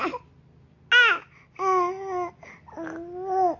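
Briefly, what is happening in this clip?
Three-month-old baby girl cooing and babbling.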